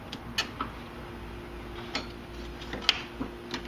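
Scattered light metallic clicks and clinks, about seven of them with the sharpest about three seconds in, as the power steering gearbox's top cover and pitman shaft are worked upward by hand. A faint steady hum runs underneath.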